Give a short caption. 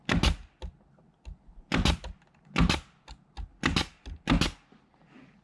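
Pneumatic nail gun firing nails into the coop's wooden trim.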